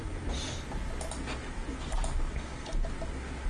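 A few faint, sharp clicks, some in quick pairs, over quiet room tone.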